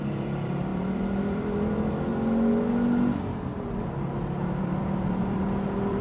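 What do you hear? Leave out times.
Audi Cabriolet 2.3E's 2.3-litre inline five-cylinder engine pulling hard under acceleration, heard from inside the open-top car.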